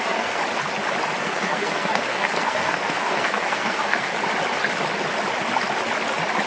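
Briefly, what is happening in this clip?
A small stream flowing over rocks: a steady, even rush of water.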